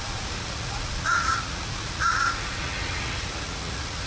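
A bird calling twice outdoors, two short calls about a second apart, over a steady low hum.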